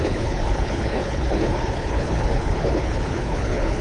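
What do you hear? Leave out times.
Keihan 600 series electric train heard from inside the passenger car while running: a steady rumble of wheels on rail with scattered clicks over rail joints.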